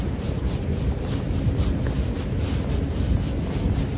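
Rubbing and handling noise from a handheld camera being carried at a walk, with faint regular scuffs about two or three times a second, over a steady low rumble of station ambience.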